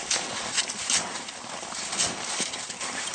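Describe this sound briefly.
Shovel digging into packed snow.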